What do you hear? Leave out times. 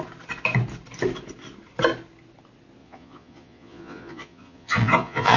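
Hard plastic parts of a Roborock S6 MaxV's fan unit being handled and pulled apart.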